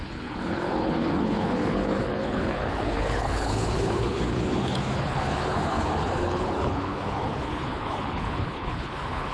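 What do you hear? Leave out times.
Steady road-vehicle rumble with wind on the microphone, with engine tones rising and falling a few times.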